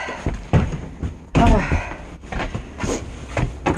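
Footsteps and knocking handling noises of someone walking indoors through a doorway, with a loud thud about one and a half seconds in.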